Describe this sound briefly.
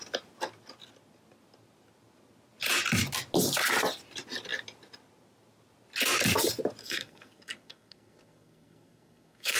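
A handheld corner chopper punch cutting patterned cardstock: three or four separate crisp crunches with quiet gaps between.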